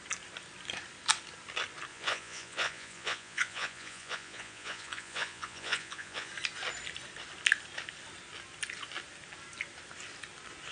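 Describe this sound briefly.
Close-miked chewing and lip-smacking of chicken curry and rice eaten by hand.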